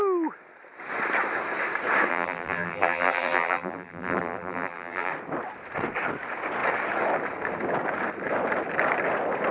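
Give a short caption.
Skis sliding and scraping over snow during a descent, a continuous rough rush mixed with wind noise on the camera microphone.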